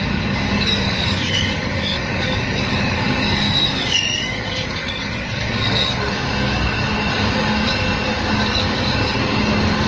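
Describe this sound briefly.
Key-duplicating machine's motor running with a steady whine over a constant mechanical hum.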